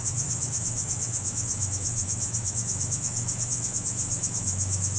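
Steady, high-pitched, rapidly pulsing chorus of insects, with a low steady hum underneath.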